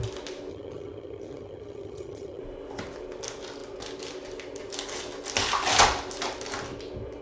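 Hands handling trading-card packs and cards: crinkling and rustling of the pack wrappers and cards sliding. The rustling is loudest about five and a half to six and a half seconds in, over a faint steady hum.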